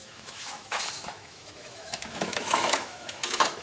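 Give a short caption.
Irregular clicks, knocks and short rustling bursts of camera handling noise.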